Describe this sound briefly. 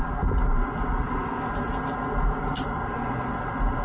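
A disposable latex glove being pulled onto a hand, with a few short snaps and rustles.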